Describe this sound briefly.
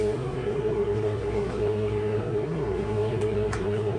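Concrete mixer truck's engine held at raised revs on cruise, turning the drum to mix in water for slump: a loud, steady drone with a strong whine. A few faint knocks sound now and then.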